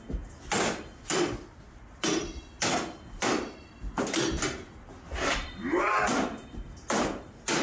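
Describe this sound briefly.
Swords clashing in a staged duel: a string of sharp, irregular blows, some ringing like metal on metal.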